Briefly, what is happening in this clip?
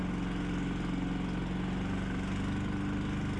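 Vehicle engine running steadily while driving, heard from inside the cab.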